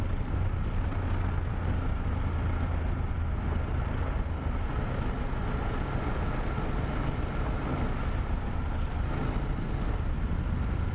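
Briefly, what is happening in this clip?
BMW F850GS Adventure's parallel-twin engine running at a steady cruising speed on a dirt road, with steady wind and road noise.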